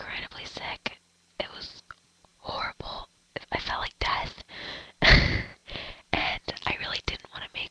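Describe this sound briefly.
A person whispering in short phrases broken by pauses.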